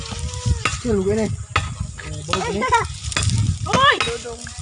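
A long-handled steel blade chopping into whole coconuts, with sharp hits about once a second.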